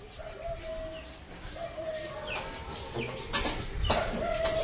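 Chickens clucking with short held calls, and small falling chirps among them. A few sharp clicks and knocks come in the second half.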